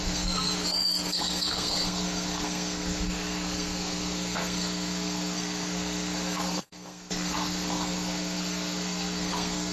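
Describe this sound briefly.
Steady electrical hum on a nest camera's sound feed.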